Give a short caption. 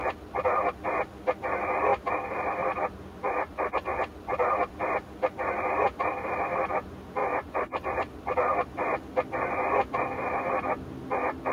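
Opening of a dark ambient space track.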